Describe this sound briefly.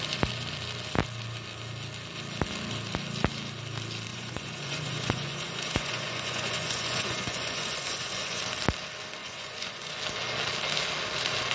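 Stick (SMAW) welding with a 2.6 mm electrode on a small 450-watt IGBT inverter welder: several sharp snaps as the rod is struck to start the arc.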